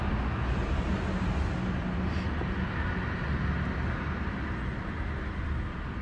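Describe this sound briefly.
Steady low background rumble with a faint hiss and no distinct events.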